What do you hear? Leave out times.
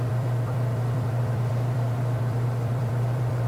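Steady low hum with a faint hiss over it: room tone.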